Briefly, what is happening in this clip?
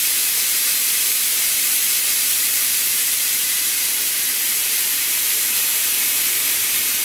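FDY yarn spinning and drawing machine running: a steady high-pitched hiss with a faint low hum underneath.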